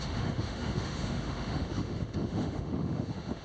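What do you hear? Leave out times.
Fishing boat's engine running under wind buffeting the microphone: a steady low noise that rises and falls, with a few faint knocks.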